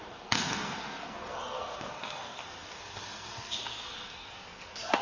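Tennis ball impacts on a hard court: a sharp pop about half a second in and another near the end, with faint high chirps between.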